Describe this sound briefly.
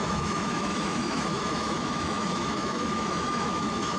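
Steady running noise of a train with a constant high-pitched whine throughout.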